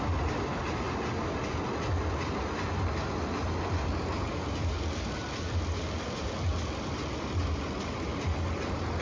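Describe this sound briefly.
A tiger-themed carnival ride running: its train of linked cars clattering around the track, with a steady low rumble.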